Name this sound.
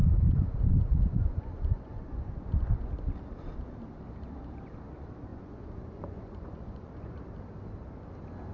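wind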